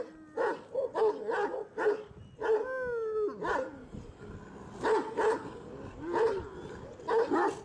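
Kangal shepherd dog barking repeatedly, short barks about two a second at first. About two and a half seconds in comes one drawn-out call that falls in pitch at the end, then more barks in pairs and singles.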